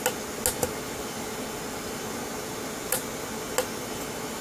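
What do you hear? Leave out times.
Sharp, small clicks at an uneven pace: a few single clicks.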